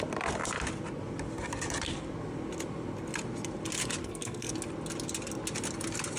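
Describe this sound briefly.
Aluminium foil and plastic takeout containers being handled and unwrapped: irregular crinkling and rustling with scattered light clicks, in a few louder clusters.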